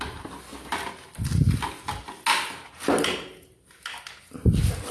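Two plastic router antennas knocking and clacking as they are handled and set down on a hard surface: a few separate sharp knocks around the middle and a couple of dull thuds.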